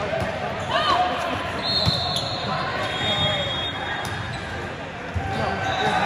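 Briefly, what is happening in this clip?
Indoor volleyball rally in a large, echoing sports hall.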